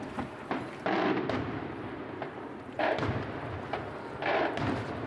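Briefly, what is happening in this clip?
Maltese aerial firework shells (murtali) bursting overhead.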